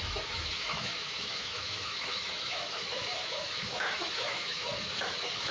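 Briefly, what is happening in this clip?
Kitchen knife knocking on a wooden cutting board in scattered sharp taps while red onion is peeled and sliced, over a steady hiss.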